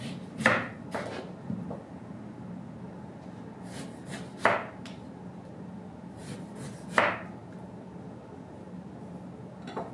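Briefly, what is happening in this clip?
Kitchen knife cutting a lemon on a wooden cutting board.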